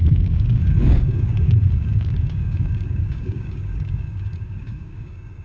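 Deep rumble of a large fire, with scattered crackles and a brief louder burst about a second in, fading away toward the end.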